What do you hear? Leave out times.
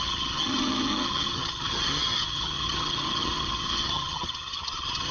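KTM 525 EXC single-cylinder four-stroke enduro motorcycle ridden slowly along a dirt trail, its engine running steadily under frequent clattering knocks from the bike over the rough ground.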